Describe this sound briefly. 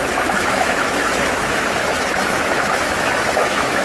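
Shallow mountain stream running over rocks: a steady rush of water, with a few faint knocks now and then.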